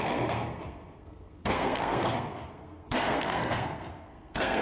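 Taurus .38 revolver firing four shots, about a second and a half apart, each shot echoing off the walls of an indoor concrete range.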